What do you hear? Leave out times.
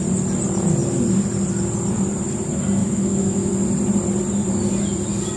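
Domestic cat growling low and steadily as another cat squares up to it for a play fight. A steady high insect drone runs behind.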